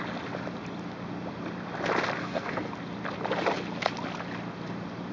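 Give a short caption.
Water splashing at a pond's surface just off the bank where a fishing line is being worked in, in a few short bursts.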